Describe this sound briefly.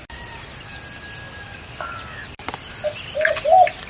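Stone roller grinding spices on a flat grinding stone.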